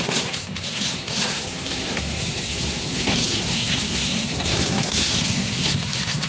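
Water from a garden hose spraying onto a fish and splashing over a plastic table top, running steadily.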